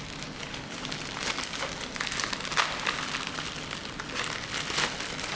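Crinkling and crackling of a small mailing packet being torn open and crumpled by hand, a dense run of small snaps and rustles.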